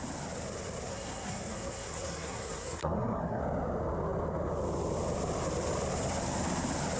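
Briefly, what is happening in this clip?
UH-60 Black Hawk helicopter hovering overhead, a steady heavy rotor drone with a high turbine whine that fades in and out several times.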